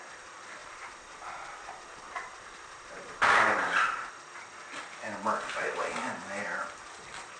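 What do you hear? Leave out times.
A thin sheet-metal blade scraping and prying between a tank's glass pane and its plywood frame, in short irregular bursts.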